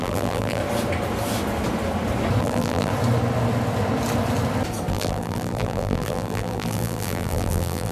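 Steady low hum of kitchen machinery such as the range hood fan, with a few light clicks and knocks of utensils and plates on a steel counter, the sharpest about five seconds in.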